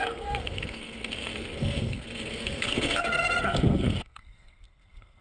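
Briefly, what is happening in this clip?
Mountain bike riding fast down a gravel forest trail: tyre roar on the gravel with the bike rattling, plus a couple of sharp clacks.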